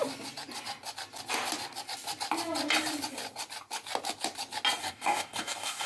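Flour being scooped and scraped out of a bowl with a plastic measuring cup and tipped into a squeeze-handle flour sifter, followed by the sifter's handle working in a quick run of rasping clicks as flour falls through its mesh.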